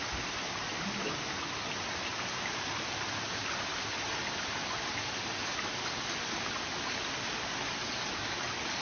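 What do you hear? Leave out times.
Steady, even hiss of falling water, with no separate drips or splashes standing out.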